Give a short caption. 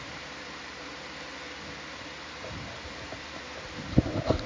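Steady hiss and hum of the control-room audio feed, with two faint steady tones.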